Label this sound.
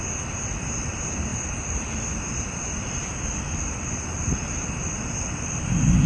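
thunder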